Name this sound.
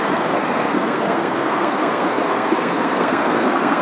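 river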